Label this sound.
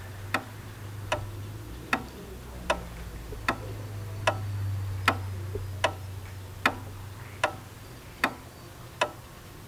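clock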